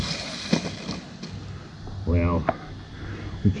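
Brief snatches of a man's voice, a short mumble about halfway through and the start of speech at the very end, over quiet outdoor background with a few faint clicks.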